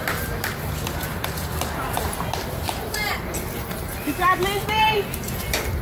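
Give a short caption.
Players shouting and calling out across an open softball field during a play: a few high, drawn-out yelled calls.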